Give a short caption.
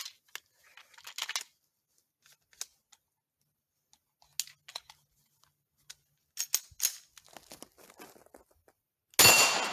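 Glock 17 9mm pistol fitted with a 50-round drum magazine being handled with small scattered clicks and rattles.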